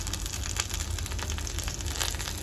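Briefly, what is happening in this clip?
Kingfish steaks in garlic butter sauce sizzling faintly on a hot cast-iron sizzling plate, a steady crackle of tiny pops.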